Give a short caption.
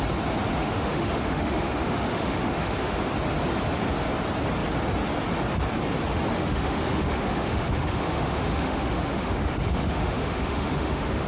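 Steady rushing roar of the Moyar waterfall in flood.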